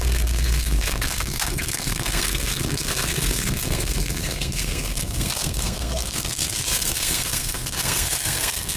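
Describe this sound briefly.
Plastic wrapping on new sediment filter cartridges crinkling and crackling as they are handled, coming and going in spells with a few sharp clicks, over a low rumble.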